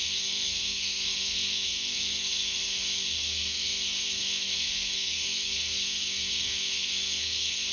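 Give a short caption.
Steady hiss with a faint, even hum underneath, from a flex-cable bonding machine running at idle, with no distinct strokes or clicks.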